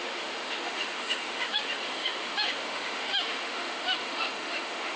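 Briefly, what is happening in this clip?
Birds calling.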